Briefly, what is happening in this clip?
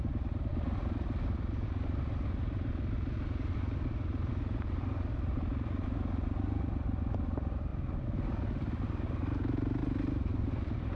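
Dirt bike engine running steadily as it rides along a rough forest singletrack.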